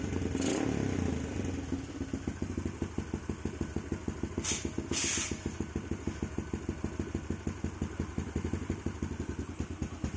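Yamaha 135LC single-cylinder four-stroke engine, freshly rebuilt with a 62 mm big-bore kit, running just after being started. It is revved briefly near the start, then drops to a low, evenly pulsing idle that is close to stalling. Two short hissing bursts come about four and a half seconds in.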